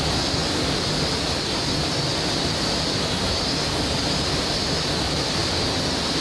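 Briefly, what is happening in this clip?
Waterfall plunging into a pool: a steady, even rush of falling water.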